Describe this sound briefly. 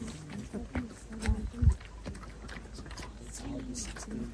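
African wild dog pups squeaking and twittering in quick runs of short high-pitched calls as they crowd and nuzzle an adult's mouth, begging for food. The calls come in bursts.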